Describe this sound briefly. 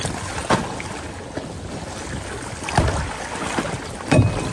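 Long-handled tool chopping and scraping into thin pond ice and slush, with sharp cracks and splashing of water and broken ice: an ice-dive entry hole being broken out and cleared.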